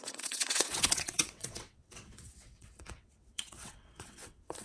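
A foil trading-card pack crinkling and tearing open for about two seconds, then light rustles and clicks of the cards being handled and flipped through.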